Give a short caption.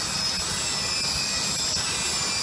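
Small electric drive motor and gearbox of an RC CAT tandem roller whining steadily as it drives along, growing a little louder as it comes closer.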